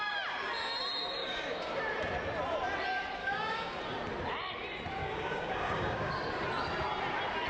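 Basketball game play in an arena: sneakers squeaking on the court, with a short burst of squeaks at the start and again about two and a half to three and a half seconds in, over a steady hum of crowd voices.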